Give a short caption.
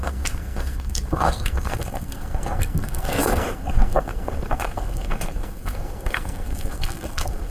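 Close-miked chewing of rice and mutton curry eaten by hand: wet mouth sounds and sharp clicks in an irregular run.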